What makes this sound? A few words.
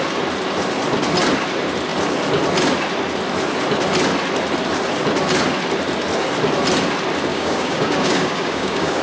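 die-cutting press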